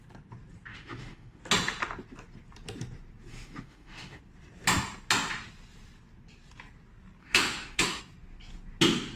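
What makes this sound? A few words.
knocking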